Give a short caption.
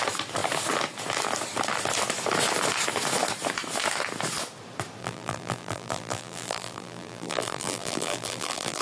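Paper crinkling and crackling as a handmade paper blind bag is opened and the puffy paper squishy inside is squeezed and handled: dense runs of sharp crackles with short pauses between them.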